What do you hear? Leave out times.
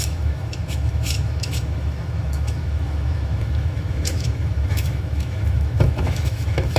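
Handheld vegetable peeler scraping the skin off a raw potato in many short, quick strokes.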